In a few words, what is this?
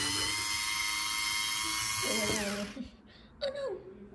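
electric motor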